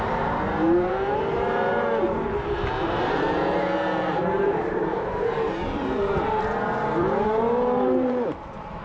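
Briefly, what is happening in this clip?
A herd of cattle bawling, several long moos overlapping one another.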